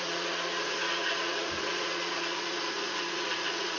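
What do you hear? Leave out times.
Electric blender running steadily, blending pineapple chunks and ginger with a little water into juice.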